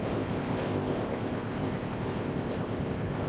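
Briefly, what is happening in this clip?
R42 subway train running into an elevated station on steel structure.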